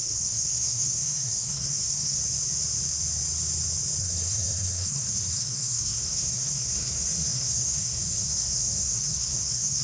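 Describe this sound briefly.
Steady, loud, high-pitched drone of cicadas, unbroken throughout.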